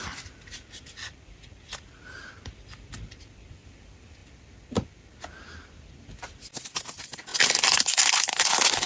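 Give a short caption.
A 2023 AFL Footy Stars foil card pack being torn open and crinkled by hand: two long spells of loud crackling tearing.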